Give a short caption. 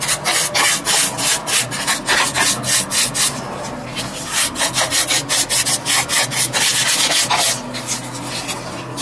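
A toothbrush scrubbing rusty camera parts in foamy cleaning solution: fast back-and-forth bristle scratching in runs, broken by several short pauses.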